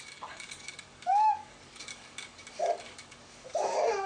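Baby hiccuping: three short squeaky hiccups about a second to a second and a half apart, the first the loudest.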